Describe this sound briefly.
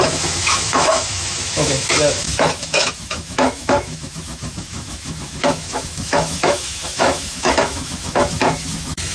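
A metal spatula clinks and scrapes against a stainless steel frying pan as vegetables are stir-fried, with oil sizzling underneath.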